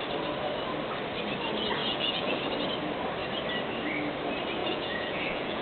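Small garden birds chirping faintly, a few short calls scattered through, over a steady outdoor background hiss.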